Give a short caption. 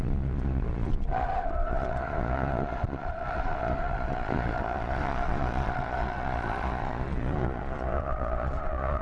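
Nissan 200SX S13's turbocharged CA18DET four-cylinder running hard while the car drifts, its rear tyres squealing in long screeches.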